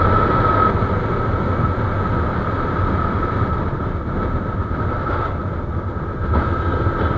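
Riding noise of a Yamaha FZ-S V2.0 motorcycle at about 70 km/h: steady engine and wind rush, easing slightly as the bike slows. A thin high whistle fades out about half a second in.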